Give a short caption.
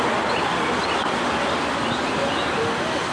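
Steady wind noise on the microphone.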